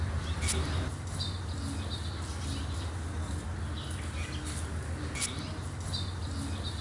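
Steady low hum of background noise, with two sharp clicks, about half a second in and again past the middle, from acrylic drop beads and thin wire being handled and twisted. Faint high bird chirps can be heard in the background.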